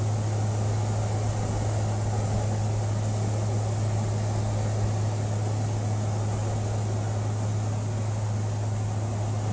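Cabin drone of a Maule single-engine propeller plane in flight: the piston engine and propeller run at a steady pitch, with a strong, even low hum.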